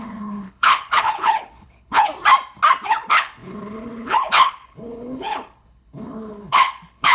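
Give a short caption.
Small dogs barking and growling during a play tug-of-war over a sock toy.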